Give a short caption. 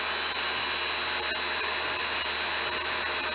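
Nilfisk C135.1 pressure washer running steadily, a constant motor-and-pump whine with the hiss of water spraying out through the rotating soft-bristle multi-brush head as it scrubs a car's bodywork.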